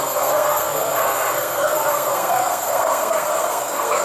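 A pack of hunting dogs baying on the chase of a wild boar, heard from some way off, their voices blending into a steady, wavering chorus.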